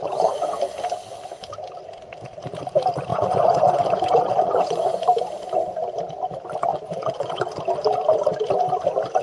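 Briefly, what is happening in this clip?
A scuba diver breathing through a regulator. Each breath is a short hiss on the inhale.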